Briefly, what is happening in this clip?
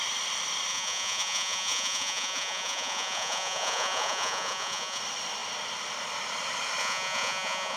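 Panavia Tornado's twin RB199 turbofan engines running at taxi power as the jet rolls past, a steady high whine over a rushing hiss.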